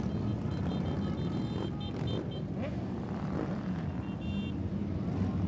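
A steady, dense rumble of many cruiser and touring motorcycles riding past slowly in a column. Thin high tones sound briefly twice over it.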